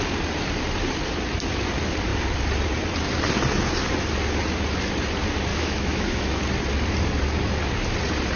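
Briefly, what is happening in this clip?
Steady rushing of a fast river.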